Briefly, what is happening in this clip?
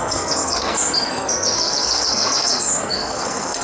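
A small songbird singing high, quick phrases: a few down-slurred notes.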